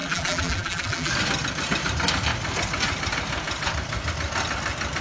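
Kubota single-cylinder diesel engine of a two-wheel walking tractor running steadily with a rapid knock, the tractor being driven under power.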